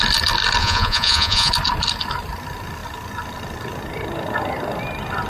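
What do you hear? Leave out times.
Bicycle rolling along a street, with a low tyre and wind rumble.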